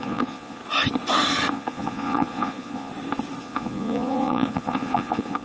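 Hooked carp splashing and thrashing at the surface against the bank, with scattered knocks and small splashes. About four seconds in, a short rising grunt of effort.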